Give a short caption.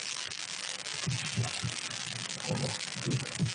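Irregular low thuds of footsteps with rustling and small clicks as a person moves about close to a webcam microphone.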